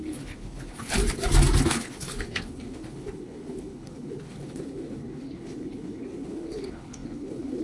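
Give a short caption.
A flock of domestic pigeons cooing continuously in a loft, a low overlapping murmur.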